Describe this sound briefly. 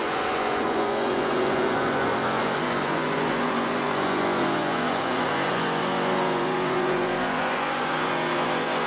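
An engine running steadily at an even speed, a constant droning hum with no change in pace.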